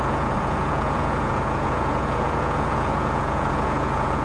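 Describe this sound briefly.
Drain-cleaning machine running steadily: a constant motor hum with a thin steady whine as its cable turns down a storm drain to cut out tree roots.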